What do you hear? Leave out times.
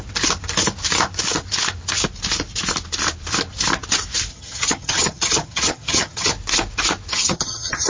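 A deck of tarot cards being shuffled by hand.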